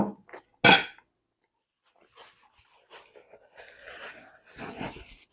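Two short knocks in the first second, then a paper napkin crinkling and rustling as it is wiped across the mouth.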